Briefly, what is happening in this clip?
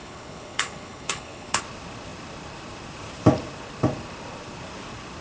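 Push button on a Vont Spark LED headlamp clicking as it is pressed through its light modes.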